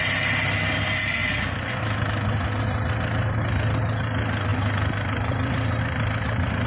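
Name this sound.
tractor engine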